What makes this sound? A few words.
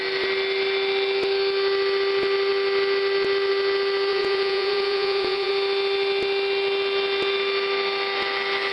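angle grinder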